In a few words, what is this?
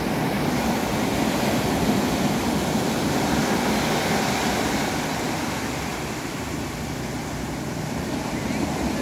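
ocean waves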